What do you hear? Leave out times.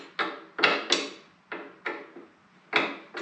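Wrench working the rear brake line fitting off a motorcycle.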